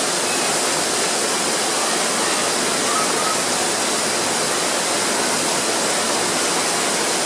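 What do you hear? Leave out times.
Steady, even rushing hiss that holds the same level throughout, strongest in the high treble.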